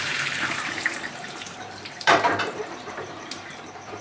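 Boiled noodles and their hot cooking water poured from a pot into a plastic colander, the water splashing through and draining away. A second, louder splash comes a little over two seconds in, then a fainter trickle.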